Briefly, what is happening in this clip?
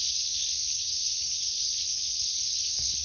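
Steady, high-pitched, unbroken buzzing chorus of cicadas in summer.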